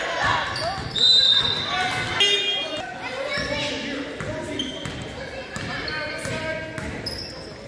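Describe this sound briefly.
A basketball being dribbled on a hardwood gym floor during play, with repeated bounces, among players' and spectators' voices that echo in the large gym.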